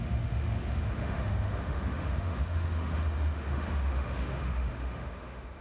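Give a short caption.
Road traffic.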